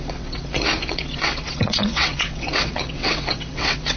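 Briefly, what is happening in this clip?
Close-miked chewing of a mouthful of chicken fajita wrap, with many sharp, irregular wet mouth clicks and crunches all through. A steady low hum runs underneath.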